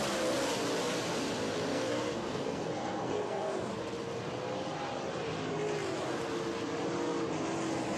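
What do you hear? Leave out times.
Several V8 sprint car engines running around a dirt oval, their pitch rising and falling as the cars rev and pass.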